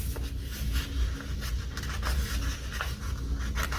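Soft paper rustles and a few small crackles as a sticker sheet in a sticker book is handled and a sticker is peeled off it, over a low steady hum.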